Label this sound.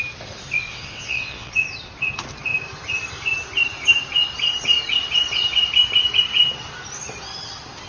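bird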